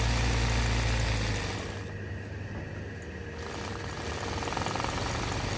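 Hand-guided embroidery machine running, its motor humming steadily as the needle stitches the fabric; the deep hum drops away about two seconds in, leaving the lighter running noise of the machine.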